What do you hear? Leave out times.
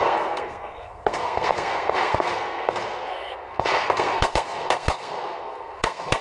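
Handgun shots fired in rapid strings.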